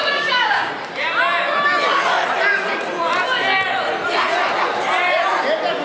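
Several voices shouting and talking over one another in a large sports hall, as coaches and onlookers do during a judo ground fight.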